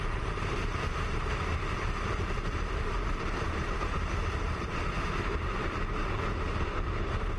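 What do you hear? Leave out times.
Triumph Speed Triple's three-cylinder engine running steadily at highway cruising speed, under heavy wind rush over the on-board camera.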